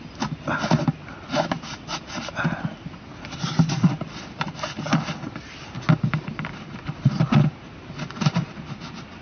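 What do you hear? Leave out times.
Hands working a corrugated cardboard disc and a thin metal rod against the rim of a plastic bucket: scattered taps, clicks and scrapes, with short bouts of rubbing.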